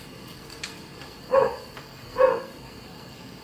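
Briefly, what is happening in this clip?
A dog barking single barks, about nine in all, at irregular gaps and sometimes two in quick succession. Under them is the steady high chirring of insects.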